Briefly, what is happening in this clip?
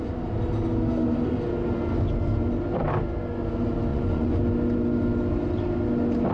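Caterpillar 930M wheel loader's diesel engine running steadily under load while pushing snow.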